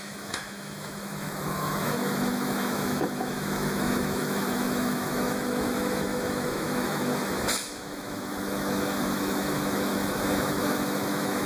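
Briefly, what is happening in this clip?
Extrusion blow moulding machine running: a steady mechanical hum of its motors and hydraulics.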